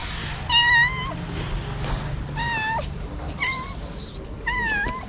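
Calico cat meowing: about five short, high meows roughly a second apart, the loudest about half a second in.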